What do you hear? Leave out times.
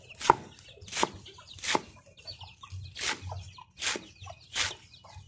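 Large knife chopping leafy greens on a round wooden chopping board.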